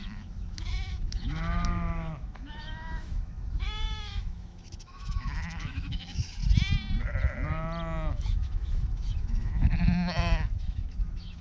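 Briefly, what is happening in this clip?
A flock of sheep bleating: a dozen or more wavering calls of differing pitch, some overlapping, coming in clusters over a steady low rumble.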